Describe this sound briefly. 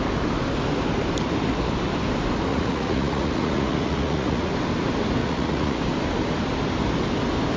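Mountain stream rushing steadily, with a few faint high clicks.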